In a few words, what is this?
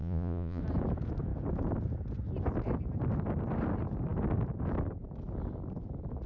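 wind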